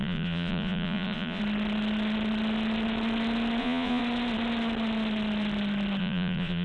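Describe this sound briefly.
Sport motorcycle engine at speed with wind rushing past the onboard microphone.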